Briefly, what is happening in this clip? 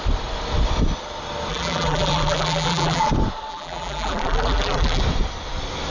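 Semi truck's diesel engine heard from inside the cab, running steadily under load as the truck picks up speed.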